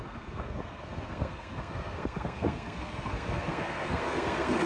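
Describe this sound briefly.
Yokohama Municipal Subway Blue Line S-type train with a Mitsubishi IGBT-VVVF inverter pulling into an underground station.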